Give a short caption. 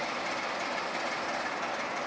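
GM diesel-electric locomotive's engine running steadily as the locomotive rolls slowly along the track, with faint rail noise.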